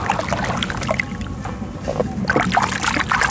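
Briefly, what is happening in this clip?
Soft red dirt clumps crumbled by hand into a basin of muddy water: irregular crackles and splashes as pieces break off and drop in, with sloshing as the hands work the wet dirt.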